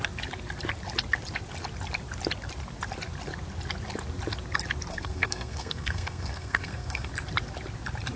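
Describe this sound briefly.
Dog lapping and splashing water from a shallow bowl.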